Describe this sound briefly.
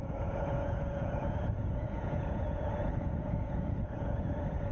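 Wind rushing over the microphone while riding the Ariel Rider X-Class 52V electric bike at speed.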